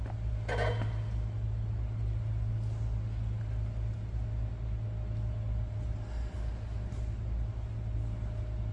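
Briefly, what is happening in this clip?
A steady low rumble.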